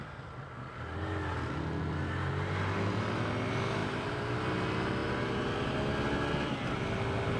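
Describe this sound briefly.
Motorcycle engine and wind rush while riding, heard from the rider's own bike.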